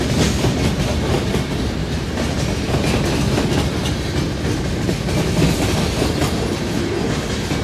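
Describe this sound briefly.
Norfolk Southern mixed freight train's cars rolling past close by: a steady rumble of steel wheels on rail, with repeated clicks as the wheels pass over the track.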